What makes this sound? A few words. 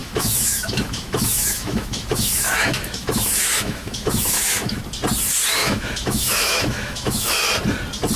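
heavy breathing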